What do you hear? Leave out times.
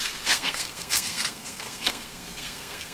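Sheet of paper being folded and creased by hand on a cutting mat: rustling with a run of short, crisp ticks as the folds are pressed down.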